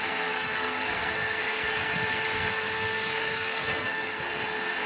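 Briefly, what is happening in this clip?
Small electric motor running steadily, a constant whine over an even hiss.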